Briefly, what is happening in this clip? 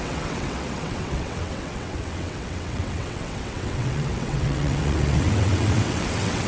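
Heavy rain and cars ploughing through a flooded street, their tyres pushing and spraying water, in a steady rushing wash.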